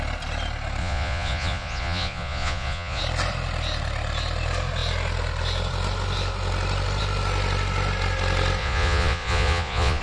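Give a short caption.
Mahindra tractor's diesel engine running steadily under load as it pulls a tine cultivator through dry soil.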